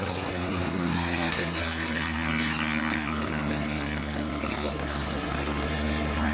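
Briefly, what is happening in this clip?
Propeller-driven light aircraft flying overhead in formation, their piston engines droning steadily. The engine pitch slides down several times as planes pass.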